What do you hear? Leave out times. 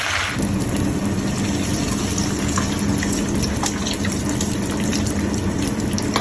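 A whole duck deep-frying in hot oil in a wok.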